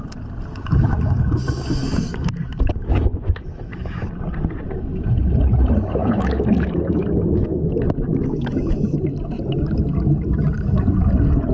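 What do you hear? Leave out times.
Underwater sound picked up by a diver's camera: a steady low rumble of water moving against the housing.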